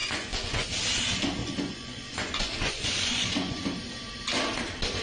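Auto-feed blind rivet gun setting rivets one after another: sharp mechanical clicks as each rivet is set, alternating with short bursts of air hiss as compressed air blows the next rivet through the feed tube to the nozzle. The cycle repeats roughly four times.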